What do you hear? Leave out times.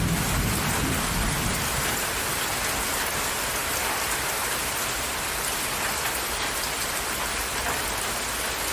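Steady rain falling, with drops hitting a water surface.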